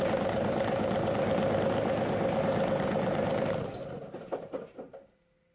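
John Deere 3038E's three-cylinder diesel engine being cranked on the starter without catching, a healthy crank but no start. The steady cranking stops about four seconds in, followed by a few light clicks.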